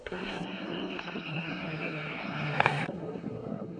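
Aircraft engine running as it flies past: a steady engine noise with a high whine that slowly falls in pitch. It cuts off about three seconds in.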